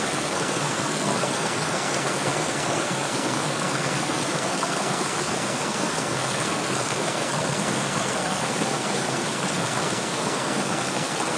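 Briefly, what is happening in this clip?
A small creek flowing over a low rock ledge, the water spilling down in little cascades with a steady, unbroken splashing.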